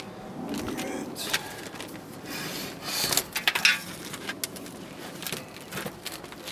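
Hands handling a cable and mounting hardware on a roof: rubbing, scraping and scattered light clicks.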